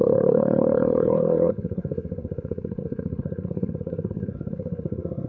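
KTM 200 Duke's single-cylinder engine running on steady throttle, its note creeping slightly higher. About two seconds in it drops abruptly to a quieter, evenly pulsing beat as the rider comes off the throttle.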